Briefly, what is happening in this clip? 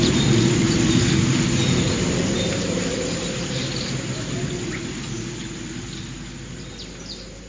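Nature ambience of insects chirping and birds calling.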